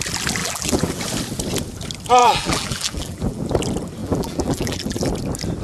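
Shallow seawater sloshing and splashing around wading boots and a plastic bucket as razorfish are dug for, in a run of small irregular splashes.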